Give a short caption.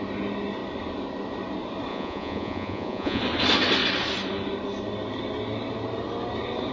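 Inside a ZiU-682 trolleybus under way: steady rumble and hum of the body and tyres.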